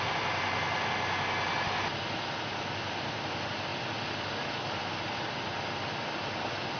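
Fire engine running at a fire scene: a steady mechanical drone with a low hum. About one and a half seconds in it changes abruptly to a slightly quieter, duller drone.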